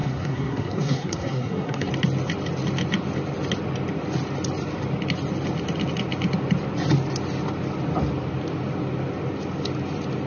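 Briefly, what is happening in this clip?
Scattered small clicks and taps of a precision screwdriver and a plastic pry tool against the screws, brackets and parts of an opened iPhone 11 Pro Max, about a dozen in all, over a steady low hum.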